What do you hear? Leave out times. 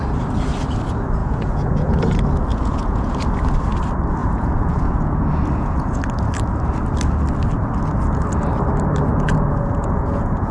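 Hands unhooking a small trout in a kayak: scattered light clicks and scrapes of the hook, line and fish being handled, over a steady low rumble.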